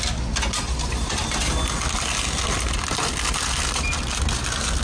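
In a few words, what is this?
plastic packaging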